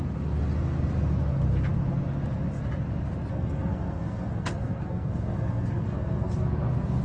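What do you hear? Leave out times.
Bus engine and road noise heard from inside the moving bus, the engine note shifting up and down several times.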